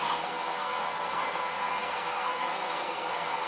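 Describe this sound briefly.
Camm3 CNC mill's axis motors running steadily as they move the laser head through an engraving job, changing in tone several times as the moves change, with a fan running.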